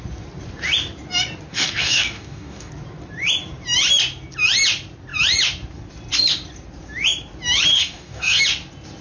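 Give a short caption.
Alexandrine parakeets squawking.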